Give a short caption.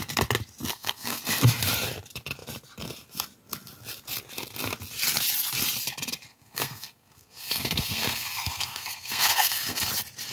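Printed paper masking tape being peeled off its roll and handled.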